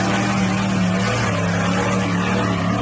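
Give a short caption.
Jeep Grand Cherokee engine working hard under load as the 4x4 drives through deep mud, its tyres spinning and throwing mud.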